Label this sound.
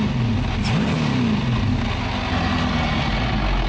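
V8 engine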